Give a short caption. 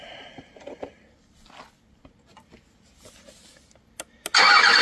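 A few faint clicks and handling noises.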